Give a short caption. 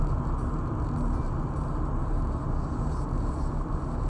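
Car driving at around 30 to 40 mph, heard from inside the cabin: a steady rumble of engine and tyre road noise.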